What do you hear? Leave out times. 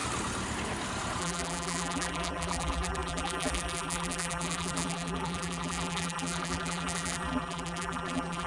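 Władimirec T-25 tractor's two-cylinder air-cooled diesel engine running steadily in gear as the tractor drives, heard close up from the open, cabless driver's seat.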